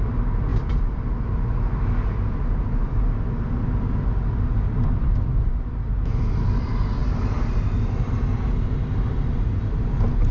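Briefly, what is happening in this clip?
Steady engine and road rumble of a moving car, heard from inside the cabin.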